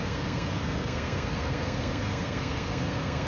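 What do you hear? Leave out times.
Steady low outdoor background rumble with a faint even hum, and a few faint ticks.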